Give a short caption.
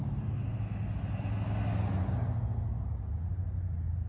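Cars and pickup trucks accelerating past one after another, their engines swelling loud as each goes by, about three passes in all. The last one revs higher and higher.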